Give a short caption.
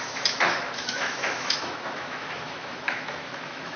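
Irregular clicks and pings from a hand-worked air-cannon game firing balls at a giant nose inside a netted tunnel.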